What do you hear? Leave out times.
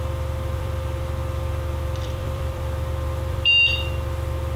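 Steady hum of a running desktop PC's fans and power supply.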